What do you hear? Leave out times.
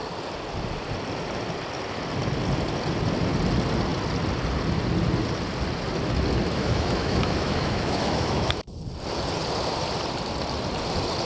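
Storm wind and heavy rain: a loud, steady rushing that swells in gusts.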